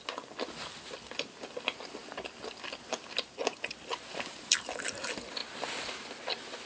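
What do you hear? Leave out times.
Close-miked chewing and biting of cooked black tiger shrimp: wet mouth sounds with many small crisp clicks and crunches.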